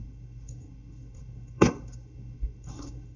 Sound effects > Objects / House appliances
OBJCont-Samsung Galaxy Smartphone, CU Can, Tin, Pick Up, Put Down Nicholas Judy TDC
A tin can picking up and putting down.
can, foley, tin